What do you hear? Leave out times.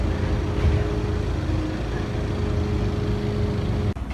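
A steady low mechanical hum with a few held tones above it that swell and fade.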